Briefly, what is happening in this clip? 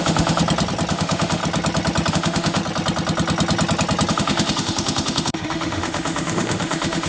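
A fishing boat's engine running steadily.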